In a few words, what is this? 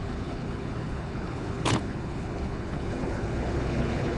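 vehicle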